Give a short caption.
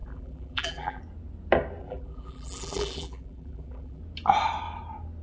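Eating soup: a metal spoon clinks a few times against ceramic bowls as broth is scooped from a large bowl into a small one. Between the clinks come slurps of broth and chewing.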